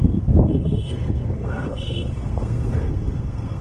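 Night street ambience: traffic and vehicle engines rumbling, with people's voices around, a louder rumble in the first second, and two short high-pitched tones about one and two seconds in.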